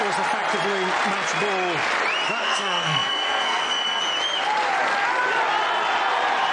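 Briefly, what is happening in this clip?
Snooker arena audience applauding loudly and steadily, with individual spectators shouting over the clapping.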